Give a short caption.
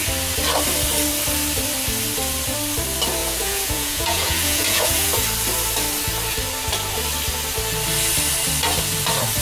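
Sliced pork sizzling in a hot wok while a metal spatula stirs and scrapes it, with sharp clicks of the spatula striking the pan scattered through the steady frying hiss.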